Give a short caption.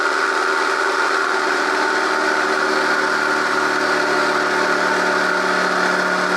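Jigsaw mounted under a jigsaw table, its motor running steadily as the blade rip-cuts a pine board lengthwise; the saw is working hard at the rip cut.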